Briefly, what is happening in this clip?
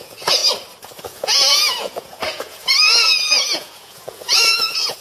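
Przewalski's horse whinnying: about five separate neighs with a quavering, wavering pitch.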